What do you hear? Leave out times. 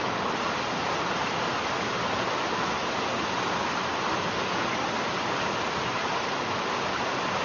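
A fast river rushing and churning in white-water rapids over large rounded granite boulders.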